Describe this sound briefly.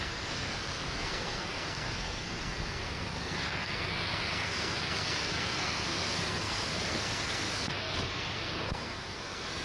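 Steady hiss of heavy rain and tyres on a waterlogged road, heard from inside a moving vehicle.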